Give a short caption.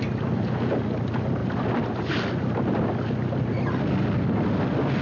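Wind buffeting the microphone aboard a boat on choppy lake water, with short rushes of wind and splashing now and then over a low steady hum.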